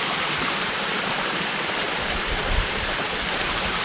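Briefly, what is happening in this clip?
Steady rushing of a seven-metre, two-tiered waterfall.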